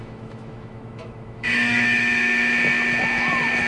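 An electric school bell buzzing loudly and steadily, starting suddenly about one and a half seconds in, with faint children's voices under it.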